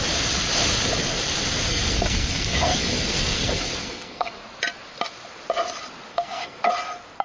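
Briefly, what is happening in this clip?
Mushrooms and onions sizzling in bacon grease in a skillet while a spatula stirs them.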